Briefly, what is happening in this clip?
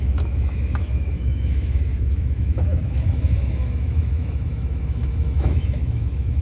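A ferry's engine runs with a steady low rumble, under faint water and wind noise.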